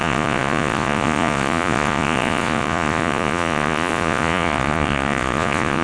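Quadcopter drone hovering overhead: a steady propeller buzz with a faint, even high whine.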